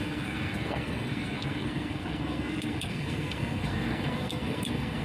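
Steady low background rumble with a few light, sharp clicks as the plastic cordless screwdriver is turned over in the hands.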